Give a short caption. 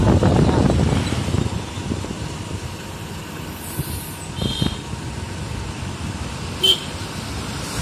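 Highway traffic heard from a moving motorbike.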